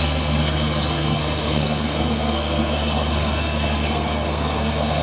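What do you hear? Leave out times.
WDP4D diesel-electric locomotive's engine running with a loud, steady deep drone as it draws the train slowly past, growing gradually louder.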